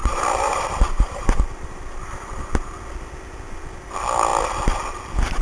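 A sleeping person snoring over a phone line: two long, loud snores about four seconds apart, with scattered sharp clicks throughout.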